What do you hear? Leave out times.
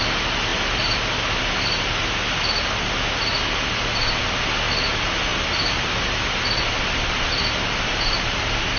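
Insect chorus.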